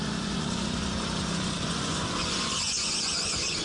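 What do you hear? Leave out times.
Go-kart engine running hard on track, its pitch dropping and climbing again as it slows for corners and accelerates out, with tyres squealing at times.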